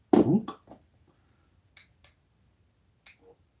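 A short vocal sound about a third of a second in, then three faint clicks as the push button of a small battery-powered camping lantern is pressed and held to switch it on.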